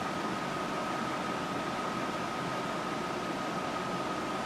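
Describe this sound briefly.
Steady hiss-like background noise with a constant high-pitched tone held through it, unchanging throughout.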